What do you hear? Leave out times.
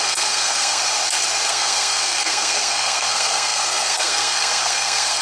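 Steady whooshing fan noise with a faint low hum from the powered-on 3D printer's cooling fans. A few faint clicks are heard while the hex screws on the Y stop micro switch are loosened.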